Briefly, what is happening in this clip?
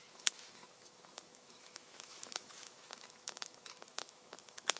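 Wood campfire crackling.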